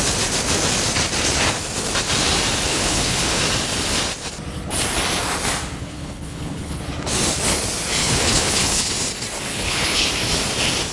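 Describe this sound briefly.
Compressed-air blow gun hissing in several long blasts with short pauses, blowing leftover water out of a washed car's seams, mirror and crevices.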